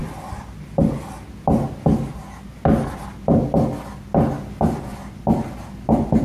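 Dry-erase marker writing on a whiteboard: about a dozen short, sharp strokes, roughly two a second, as an equation is written out.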